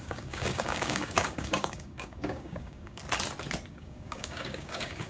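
Light plastic clicks and rustling as hands handle a Lego castle, in irregular clusters, busiest in the first half.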